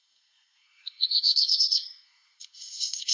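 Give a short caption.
A songbird singing three short phrases, each a quick run of repeated high notes that grows louder.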